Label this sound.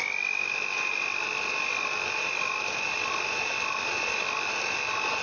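hand mixer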